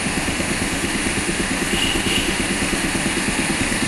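Motorcycle engine idling steadily with an even, fast pulsing.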